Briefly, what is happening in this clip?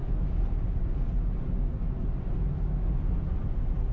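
1950 Ford F2's flathead V8 running on the move, heard from inside the cab with road noise.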